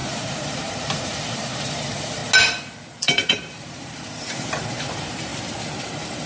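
French fries sizzling steadily in hot oil in a pan. A sharp metal clink comes a little under two and a half seconds in, followed half a second later by a quick rattle of clinks as a ceramic plate is set down on the gas stove's metal grate.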